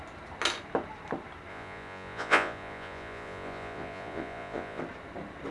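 Small clicks and taps of a screwdriver and cable being handled on a table while a plug is taken off a small fan motor. The two sharpest knocks come just under a second in and about two and a half seconds in.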